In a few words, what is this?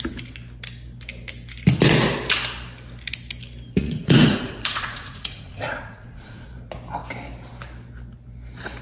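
utility knife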